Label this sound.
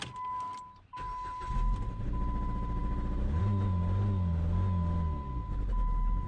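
car engine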